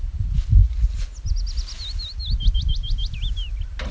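A songbird sings one phrase starting over a second in: a quick run of high notes, then a string of slurred notes that step down in pitch to a lower ending. Underneath is a faint, uneven low rumble.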